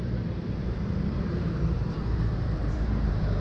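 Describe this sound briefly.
Street traffic passing close by.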